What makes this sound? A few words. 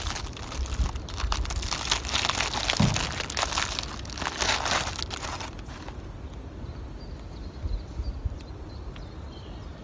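wrapping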